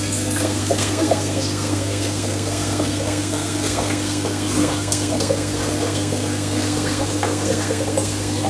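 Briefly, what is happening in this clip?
Aquarium equipment humming steadily, with faint water trickling and dripping sounds over it.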